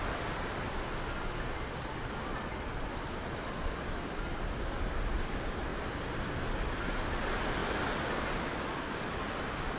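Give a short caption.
Small surf breaking and washing up a sandy beach.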